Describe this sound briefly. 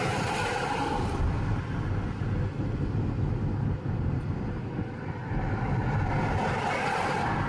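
Road and engine noise of a car driving along a town road, heard from the moving car itself as a steady low rumble.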